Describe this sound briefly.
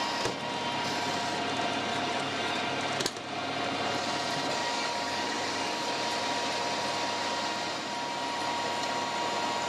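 Metal lathe starting suddenly and running steadily while a carbide-insert tool turns a stainless steel bar. The cutting and machine noise carries a steady whine.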